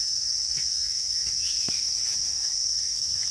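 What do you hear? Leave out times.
Steady high-pitched insect chorus droning without a break, with scattered brief rustles and clicks.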